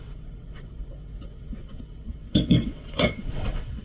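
A metal fork clinking against a plate: a couple of quick clinks about two and a half seconds in, then one sharper, louder clink about half a second later.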